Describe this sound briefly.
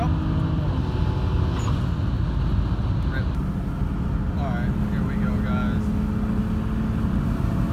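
BMW 335i's N54 twin-turbo inline-six, fitted with upgraded 19T turbos, pulling at full throttle at high rpm in fourth gear, heard from inside the cabin, its pitch climbing.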